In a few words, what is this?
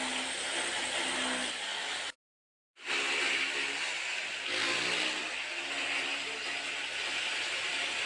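power drill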